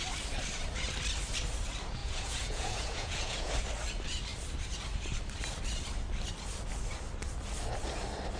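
Footsteps crunching on a gravel path, an irregular gritty crackle, over a steady low rumble of wind on the microphone.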